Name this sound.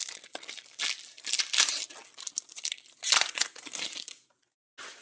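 card pack wrapper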